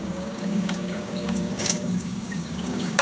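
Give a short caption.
LG F1222 Direct Drive front-loading washing machine starting its wash: water running in through the inlet valve over a steady hum.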